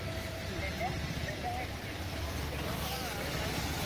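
Street traffic: engines of passing vehicles running steadily, with a car driving past close by in the second half. Faint voices underneath.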